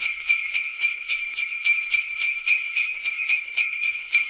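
Sleigh bells jingling, shaken in a steady rhythm.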